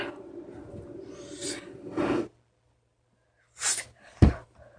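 A child's long raspy yell that stops about two and a half seconds in, followed after a pause by a short sharp breathy burst and a thump.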